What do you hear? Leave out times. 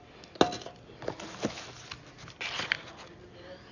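Cardboard takeout box being handled and pried open: a few short knocks and clicks.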